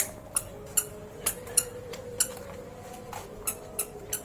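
Footsteps on a brick-paved path: a short sharp click with each step, about two a second, over a faint steady tone.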